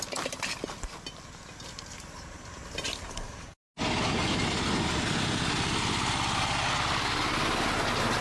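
A few light clicks, then after a brief cut a power tiller's single-cylinder diesel engine running loudly and steadily.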